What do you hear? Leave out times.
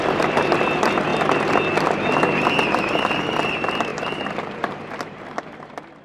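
Large crowd applauding.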